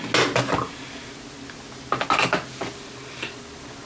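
A sharp click, then about two seconds in a quick run of small clicks and knocks as a makeup container and sponge are handled.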